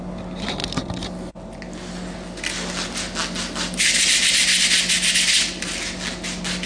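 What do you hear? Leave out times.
Fiberglass rod blank being hand-sanded round.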